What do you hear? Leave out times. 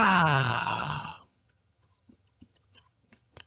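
A man's drawn-out "mmmh" of enjoyment while tasting chocolate.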